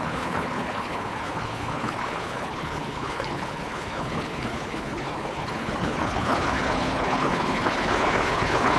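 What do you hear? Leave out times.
Engines of preserved vintage buses running and moving.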